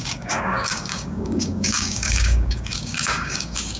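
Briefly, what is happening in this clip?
A folded dollar bill crinkling and rustling as fingers crease and pinch it.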